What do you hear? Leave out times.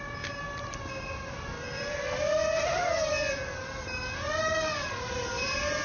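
Small FPV quadcopter's motors and propellers whining in flight, the pitch rising and falling with throttle a few times.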